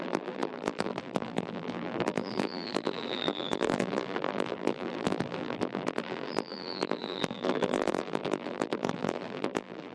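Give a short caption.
Fireworks display: a dense run of bangs and crackles from bursting shells.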